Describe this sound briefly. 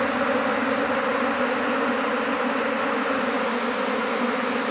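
A swarm of honeybees buzzing in flight, a dense, steady hum, as the swarm moves into a new wooden box hive.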